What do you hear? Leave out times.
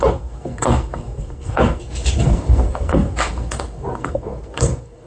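Wet mouth clicks and smacks of a child sucking and licking a lollipop, a handful of short sharp ones spread out.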